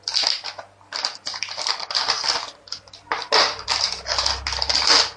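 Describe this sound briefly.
Bingo Yumitos potato chip packet crinkling and rustling as it is handled, opened and tipped over a plate, in irregular bursts with short pauses.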